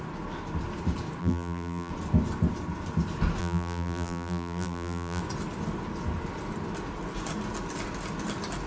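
Pancake-batter prep at a kitchen counter: many light, irregular ticks and taps of ingredients and utensils against a bowl, with a few soft knocks, over a steady faint hum.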